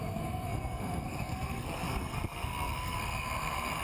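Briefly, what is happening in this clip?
Tricopter's electric motors and propellers whining, picked up by the onboard camera. The whine slowly drops in pitch as the craft descends, with a rumble of rushing air underneath.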